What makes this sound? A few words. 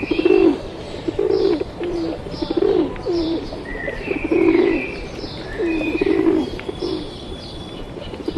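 pigeon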